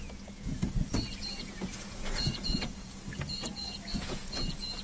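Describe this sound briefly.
Knocks and thumps on the boat and water sloshing as a small Murray cod is landed by hand at the bow, over a steady low hum. Short high chirps recur throughout.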